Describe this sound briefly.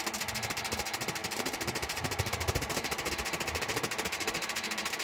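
Cummins Big Cam inline-six diesel engine of a 250 kVA generator set running steadily, with an even, rapid diesel clatter.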